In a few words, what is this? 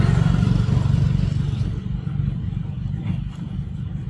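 motor vehicle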